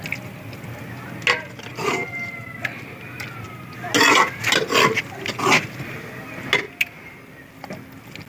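Metal spoon knocking and scraping against a cooking pot as cooked saag is scooped out into a small aluminium pot: scattered sharp clinks, several close together around the middle.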